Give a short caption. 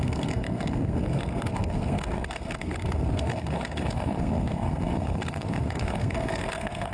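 Mountain bike riding fast down a rough dirt singletrack, heard through the bike-mounted camera's microphone: a rumble of wind on the microphone with constant rattling, clicks and knocks from the bike over the bumpy trail.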